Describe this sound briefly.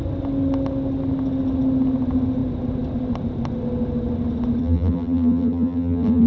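Shanghai Maglev train heard from inside the cabin: a steady whine over a low rumble, its pitch slowly falling as the train slows on its approach to the station. A few faint ticks are heard.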